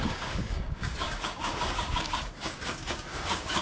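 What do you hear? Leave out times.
Airsoft electric guns firing on full auto, a fast clatter of shots.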